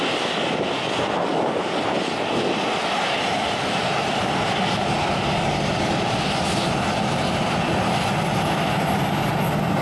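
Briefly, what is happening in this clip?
Boeing 737-700's CFM56-7B turbofan engines at taxi power as the airliner rolls past.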